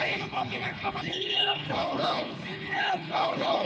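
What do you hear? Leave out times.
A crowd of men shouting protest slogans together, their voices rising and falling in repeated loud cries.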